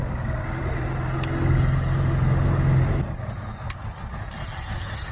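Outboard motor running at trolling speed, a steady low drone under the rush of water along the hull and wind; the drone drops back about three seconds in.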